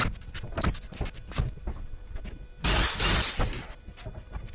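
Knocks and clatter of pine boards and a cordless drill being handled on a wooden workbench: one loud knock right at the start, then several lighter knocks, and a rough rustling noise lasting about a second near the three-second mark.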